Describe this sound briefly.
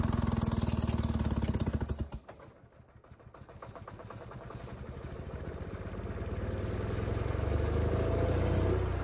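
Detroit Diesel 2-71 two-stroke diesel running hard.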